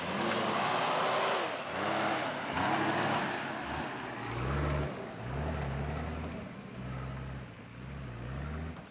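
Off-road SUV engine revving in repeated throttle bursts as it churns through mud, with a loud splashing rush of mud and water from the spinning tyres over the first few seconds. The engine pitch rises and falls with each burst and fades as the vehicle pulls away.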